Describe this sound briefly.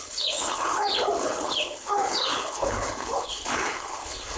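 Dogs playing, giving short, high, falling yips and whines at irregular intervals.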